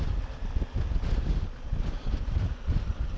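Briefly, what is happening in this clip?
Wind buffeting the microphone of a Honda Africa Twin motorcycle ridden slowly, at about 15 mph, with the engine running underneath the gusts.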